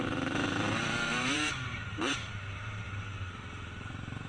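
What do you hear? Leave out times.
Dirt bike engine heard from on board while riding, the revs rising and falling as the throttle works.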